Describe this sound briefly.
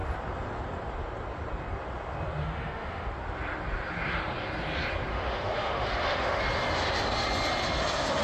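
Twin-engine business jet on final approach with gear down, its jet engines growing steadily louder as it comes in low and passes overhead, with a faint whine that falls slightly in pitch.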